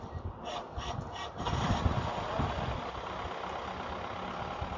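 Motor vehicle engine running, with a louder rush of engine noise setting in about two seconds in and holding steady.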